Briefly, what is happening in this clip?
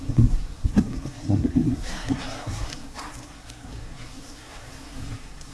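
A run of low knocks and thumps from objects being handled near the stage microphones.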